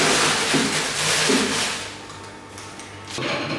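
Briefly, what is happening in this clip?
Plastic bags of frozen food rustling and small items clattering as they are taken out of a refrigerator's freezer compartment and moved to another fridge.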